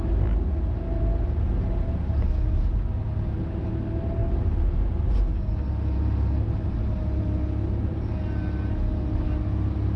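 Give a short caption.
Hitachi Zaxis 130 excavator heard from inside its cab while digging: the diesel engine runs steadily under load, with a hydraulic whine that rises and falls as the boom and bucket are worked.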